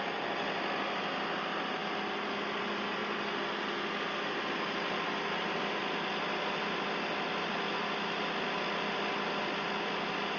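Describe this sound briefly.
An engine running steadily.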